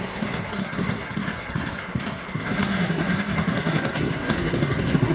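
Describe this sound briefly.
Small engine of a chemical mixer's transfer pump being started.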